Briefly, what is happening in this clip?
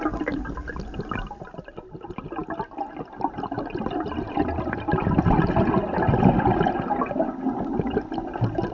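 Underwater sound picked up through a diving camera's housing.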